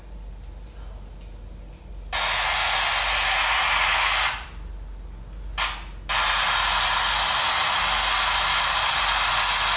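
Spirit box sweeping through radio channels, giving a loud steady static hiss that starts about two seconds in, cuts out for under two seconds with one short burst in the gap, then comes back.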